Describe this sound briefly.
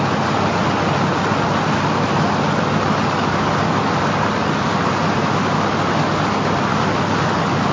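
Electric fan running steadily: an even, unchanging whoosh of moving air with a faint low hum underneath.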